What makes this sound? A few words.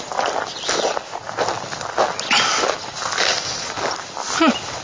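footsteps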